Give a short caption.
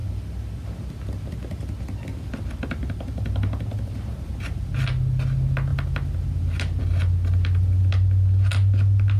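Irregular light taps and clicks of a makeup sponge dabbing paint onto small wooden cutouts, with the thin wooden pieces knocking on the table as they are handled.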